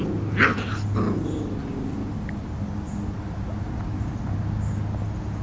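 Doodle puppies play-wrestling, one giving two short high yips in the first second and a half, over a steady low hum.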